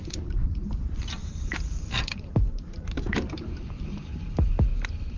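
Spinning reel being cranked to retrieve a lure, with small clicks and rattles of the reel and rod handling, and a few short low thumps.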